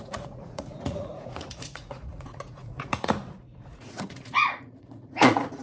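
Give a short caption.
A dog barking now and then, amid knocks and rustling as boxes and plastic-wrapped items are handled on a table.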